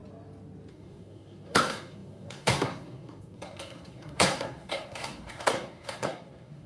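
Nerf foam-dart blaster being primed and fired: a series of sharp plastic clacks and snaps, about six loud ones, starting about two seconds in and coming less than a second apart.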